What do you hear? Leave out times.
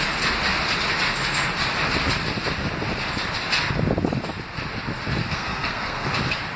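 R160A subway train pulling out.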